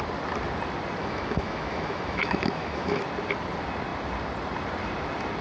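Steady outdoor background noise, with a soft low knock and then a quick pair of short sharp ticks near the middle.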